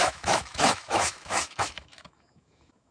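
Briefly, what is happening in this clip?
Hands pressing sliced fruit into a plastic jar with soft scratchy handling noise.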